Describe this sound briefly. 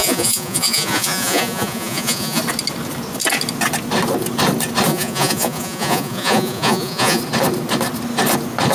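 Hand work at a coil-over rear shock absorber's upper mount: irregular metal clicks, knocks and scraping as the shock and its mounting bolt are handled.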